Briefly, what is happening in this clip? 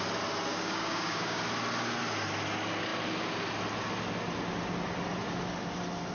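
A John Deere 7500 self-propelled forage harvester and the tractors hauling its silage trailers, running steadily while chopping maize. A diesel drone whose note shifts a few times.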